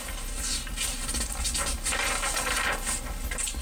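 Paper pages of a handmade book rustling and crinkling as they are handled and turned, a run of crisp rustles that is busiest about two to three seconds in.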